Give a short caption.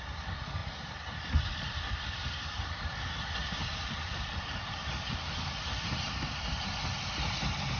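LSWR T3 class 4-4-0 steam locomotive No. 563 passing under steam, its exhaust chuffing louder as it draws near, with the coaches running by on the rails.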